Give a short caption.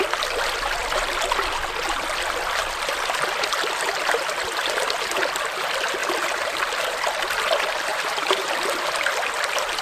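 Shallow rocky stream flowing over and between boulders: a steady rush of water with fine trickling and splashing mixed through it.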